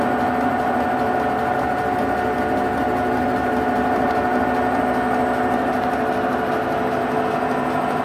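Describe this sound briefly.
Vertical milling machine running a face-milling cutter across the top of a metal part.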